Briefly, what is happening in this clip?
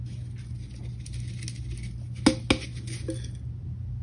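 Ajax powdered cleanser sprinkled from its cardboard canister onto kitchen sponges in a metal bowl, in short hissing bursts, with hands rubbing and pressing the sponges in the dry powder.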